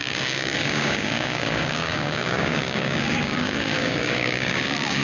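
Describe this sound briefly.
Several dirt bike engines racing, revving up and down in repeated waves as the bikes accelerate and pass.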